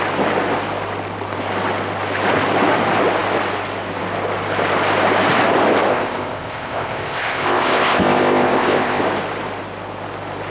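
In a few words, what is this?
ocean waves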